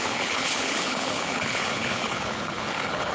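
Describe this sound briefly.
Heavy rain on a city street: a steady hiss of downpour and wet traffic.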